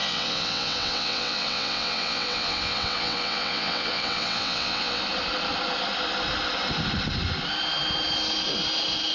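Cordless drill running steadily as its bit cuts a hole through the metal beam of a boat lift. The whine shifts pitch about seven and a half seconds in, and the drill stops just before the end.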